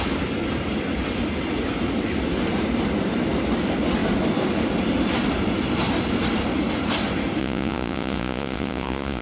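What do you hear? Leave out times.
Freight train of double-deck car-carrier wagons rolling past with a steady rumble.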